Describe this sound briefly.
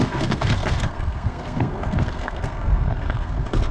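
Water slapping and knocking against the hull of a small drifting fishing boat, in irregular short splashes, over a low rumble of wind buffeting the microphone.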